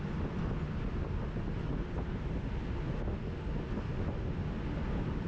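Wind buffeting a GoPro action camera's microphone on a moving bicycle: a steady, deep rush with no breaks.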